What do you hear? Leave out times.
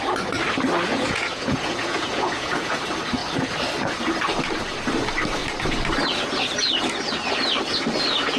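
Chickens clucking amid scattered knocks and clatter.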